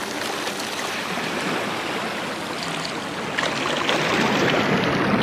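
Steady rushing of water, like a stream or surf, that swells louder over the last couple of seconds and starts to turn muffled near the end.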